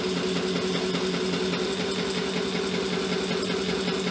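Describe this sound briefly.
A DIY persistence-of-vision LED fan display spinning at speed: its motor and rotating blades give a steady hum with a fast, even whirr.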